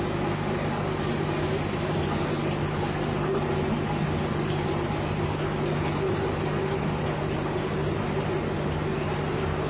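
Aquarium filter and pump running steadily: an even trickle of moving water over a low, constant pump hum.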